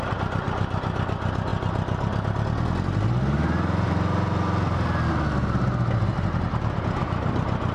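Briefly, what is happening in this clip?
1975 Honda Gold Wing GL1000's flat-four engine idling steadily.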